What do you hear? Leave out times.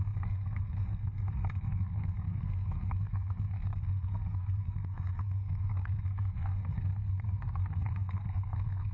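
Wind buffeting a helmet-mounted action camera's microphone during a mountain-bike descent of a rough dirt trail: a steady low rumble, with many small clicks and rattles from the tyres and bike over loose stones.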